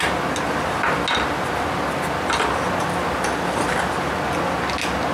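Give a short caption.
Scattered clicks, taps and rubs of 3D-printed plastic featherboard parts and metal T-nut and thumb-knob hardware being handled and fitted together on a wooden bench.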